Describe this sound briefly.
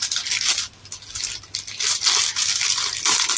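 Plastic packaging crinkling and tearing as a packet of fabric is opened and handled.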